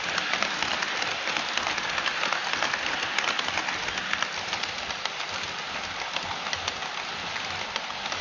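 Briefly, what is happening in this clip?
HO scale model train running on KATO Unitrack, a continuous fine rattle of metal wheels on the rails.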